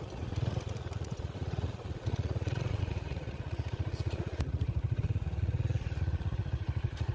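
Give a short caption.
Motorcycle engine running steadily as it is ridden along a road, a continuous low rumble.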